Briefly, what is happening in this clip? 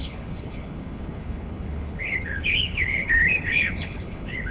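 Dawn chorus recording.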